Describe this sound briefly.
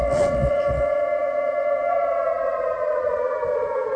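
Civil-defence-style siren sounding an alert in long, repeating wails.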